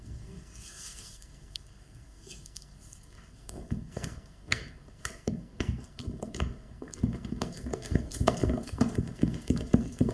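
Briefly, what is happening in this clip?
Silicone spatula stirring and folding thick cake batter in a glass bowl.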